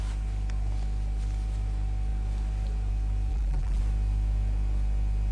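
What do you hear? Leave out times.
Steady low hum with a faint hiss, growing slightly louder.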